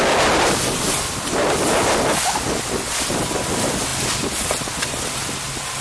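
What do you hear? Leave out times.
Wind buffeting the microphone over water rushing along the hull of a six-person outrigger canoe under way with its crew paddling.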